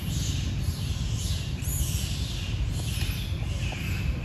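Outdoor ambience: a steady low rumble with short, high, hissing chirps repeating every half second or so.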